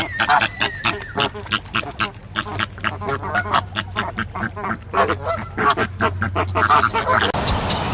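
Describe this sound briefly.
Ducks quacking with goose-like honks, a dense run of short calls.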